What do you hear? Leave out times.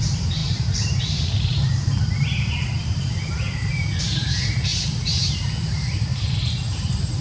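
Birds chirping in three short bouts of quick, mostly falling notes, over a steady low rumble and a faint steady high whine.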